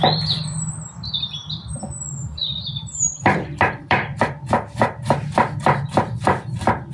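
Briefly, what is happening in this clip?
Chef's knife chopping fresh ginger on a wooden cutting board: a few single knocks.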